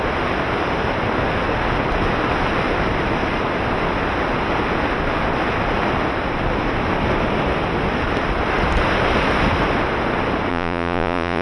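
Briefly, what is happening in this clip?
Wind rushing over the microphone of a Runcam 6 action camera mounted on an RC model plane's wing in flight: a loud, steady rush of airflow noise.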